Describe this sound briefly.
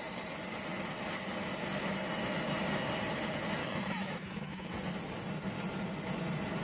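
Engines of a large radio-controlled A-10 model jet whining as it taxis on asphalt, heard from right under its belly. The high whine rises and falls several times with the throttle over a steady rumble of the wheels and air noise.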